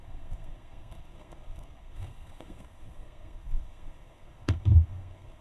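Small cardboard boxes of trading cards being set down and handled on a table: several soft knocks and taps, with the loudest thump about four and a half seconds in.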